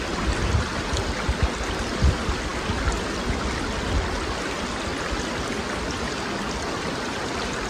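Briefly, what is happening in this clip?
Steady rushing of a flowing river.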